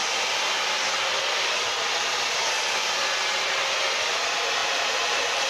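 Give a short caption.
Stihl corded electric chainsaw running steadily while cutting grooves into the top of a wooden log.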